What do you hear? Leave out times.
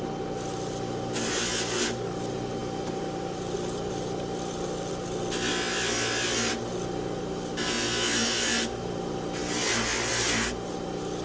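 Bench buffing machine running steadily, with repeated bursts of rushing, rubbing noise as a sterling silver buckle is pressed against the wheel charged with rough compound. This is the pre-buff that takes fine tooling marks out of the silver.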